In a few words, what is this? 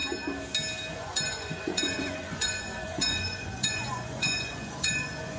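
locomotive bell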